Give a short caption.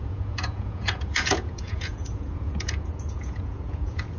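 Scattered, irregular metallic clicks and clinks of hand tools and small parts while new fuel injectors are being fitted and tightened down.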